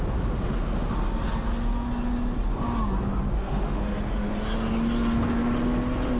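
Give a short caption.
2023 BMW M2's twin-turbo inline-six heard from inside the cabin at full racing pace: the engine note climbs again and again under acceleration and drops sharply at each gear change.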